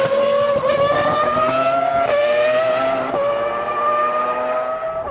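Renault R25 Formula One car's 3.0-litre V10 at full throttle, its pitch climbing through the gears with three upshifts: about two and a half seconds in, a second later, and near the end. The sound fades near the end as the car draws away.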